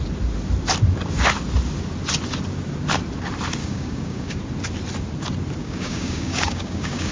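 Fluffy cloud slime being stretched and squeezed by hand, giving faint, irregularly spaced crackling clicks as its airy texture pulls apart.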